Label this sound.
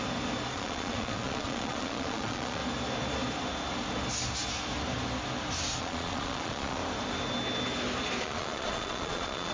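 hair dryer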